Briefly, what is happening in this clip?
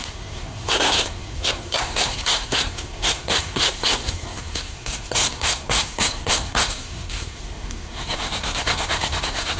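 A fingernail being filed with a nail file: gritty back-and-forth rasping, sometimes a steady rub and sometimes quick runs of short strokes, broken by brief pauses.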